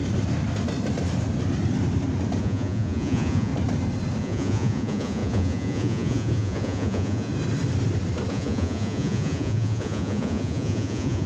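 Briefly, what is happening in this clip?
Double-stack intermodal container cars of a long CSX freight train rolling past close by: a steady rumble and clatter of steel wheels on the rails.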